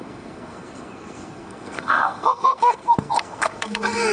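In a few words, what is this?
laughter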